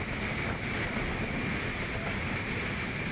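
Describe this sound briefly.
Freight train of tank wagons rolling past close by at speed: a loud, steady rumble and rattle of wheels over the rails.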